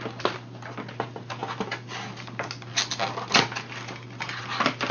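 Cardboard packaging insert being handled and pulled apart by hand as a webcam is worked out through it: scattered scratchy rustles and clicks, with two sharper ones about three and three-and-a-half seconds in.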